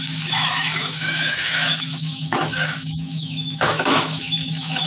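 Batter-coated bread frying in butter on a flat griddle (tava), sizzling, while a metal spatula scrapes underneath it; a sharp knock about four seconds in as the sandwich pudla is flipped.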